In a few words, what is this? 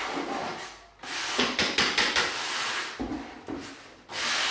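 trowel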